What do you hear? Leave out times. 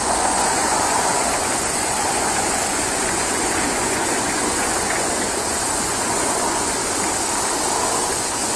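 Steady outdoor ambience.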